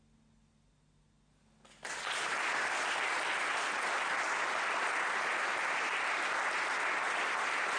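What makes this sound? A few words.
applause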